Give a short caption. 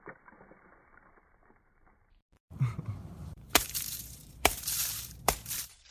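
A sledgehammer smashing gingerbread houses on concrete: repeated blows with the cracking and crunching of gingerbread and candy, in several short bursts.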